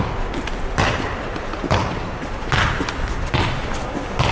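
Footsteps on concrete, a steady walking pace of about one step a second, each step a short sharp knock with a low thud, over a constant low background hum.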